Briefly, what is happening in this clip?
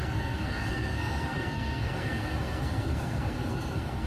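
Regional passenger train running along the track, heard from inside the carriage: a steady low rumble of wheels and running gear, with a few faint clicks.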